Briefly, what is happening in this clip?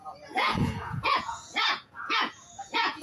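A dog barking repeatedly in short, sharp barks, about ten of them.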